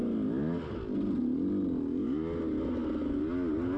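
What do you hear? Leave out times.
Dirt bike engine revving up and down again and again on a rocky trail climb.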